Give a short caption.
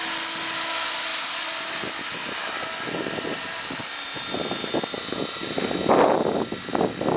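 Esky Belt-CP electric RC collective-pitch helicopter flying, its motor and rotor giving a steady high whine.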